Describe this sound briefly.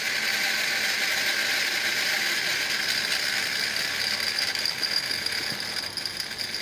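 Brookstone 12 V air compressor pumping against about 190 psi with a steady hum.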